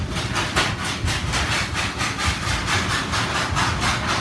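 Rhythmic sawing, a rasping stroke about four times a second, steady throughout.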